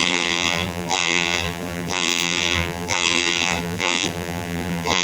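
Countertop food processor pulsing raw cauliflower into rice-sized bits: six short bursts of the blade spinning through the florets, about one a second, the last two shorter.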